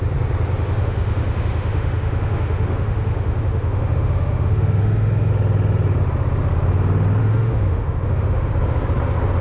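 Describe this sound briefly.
Wind rumbling on the microphone of a moving bicycle, with road traffic running past.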